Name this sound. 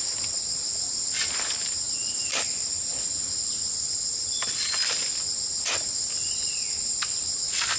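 insects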